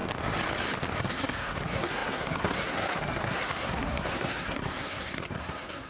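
Rail car rolling over the track directly above: a steady rumble and clatter of steel wheels on rail over concrete ties, fading out near the end.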